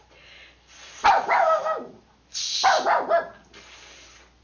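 A woman shushing again and again, and a small dog, a chihuahua, answering with a short bark after each shush, three times. The dog keeps barking for no reason even though it is being told to be quiet.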